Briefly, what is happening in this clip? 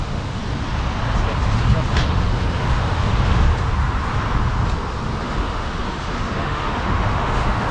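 Steady road-traffic noise from cars on a busy arterial road, heard from a moving bicycle, with a continuous low rumble of wind and road noise at the microphone.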